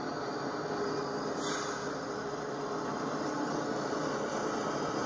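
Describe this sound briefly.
Diesel-electric freight locomotives of an intermodal train passing, a steady rumble of engines and rails with a faint steady tone.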